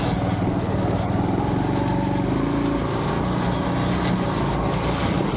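Honda Trail 125's single-cylinder engine running steadily as the bike rides along a dirt trail, with an unidentified noise the rider says is definitely not normal.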